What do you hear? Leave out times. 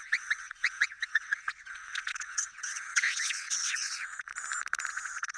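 Recorded swiftlet roosting call ('suara inap'), the lure played in swiftlet houses to make edible-nest swiftlets settle and roost: a constant twittering chatter of swiftlet chirps.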